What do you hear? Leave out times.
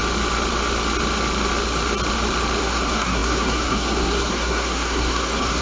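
Bench grinder running steadily with a constant hum, as a small steel lathe tool bit is held against its Harbor Freight Warrior grinding wheel to grind the bit's cutting angles.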